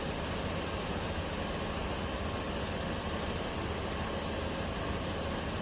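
Steady low hum and hiss of an idling vehicle engine.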